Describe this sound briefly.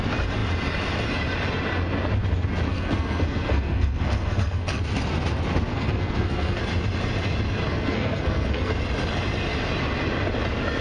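Double-stack intermodal container cars rolling past close by: a steady, heavy rumble of steel wheels on rail, with clicks as the wheels cross rail joints.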